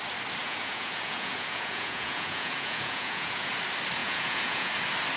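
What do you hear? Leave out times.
Model train running on the layout's track.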